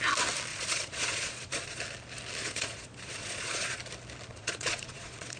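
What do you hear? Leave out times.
Green tissue paper crinkling and rustling in irregular bursts of crackle as a wrapped gift is pulled open by hand.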